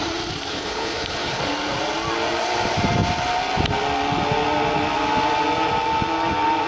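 Zip line trolley running down the steel cable: a steady whine of several tones that rises slowly in pitch, then holds, over a rushing hiss.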